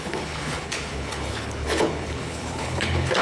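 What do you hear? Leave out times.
Irregular clicks, knocks and rattles of hands working among the wiring, plastic connectors and panel parts behind a Land Rover Series III dashboard, over a steady low rumble.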